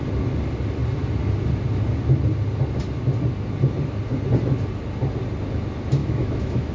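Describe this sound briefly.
Cabin sound of a Northern Ireland Railways Class 4000 (C4K) diesel multiple unit under way: a steady low rumble of the underfloor diesel engines and the running gear on the rails. A few light clicks are scattered through it.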